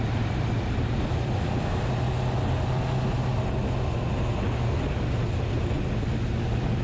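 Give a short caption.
Heavy wind noise buffeting the microphone over a 650cc sportbike engine running at a steady cruise.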